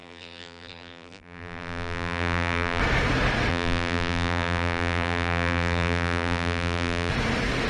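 A 4x4 vehicle driving on a sandy bush track: a steady low engine hum with dense tyre and road noise, which comes in after about a second and a half of quiet with a few faint bird chirps and then builds over the next second.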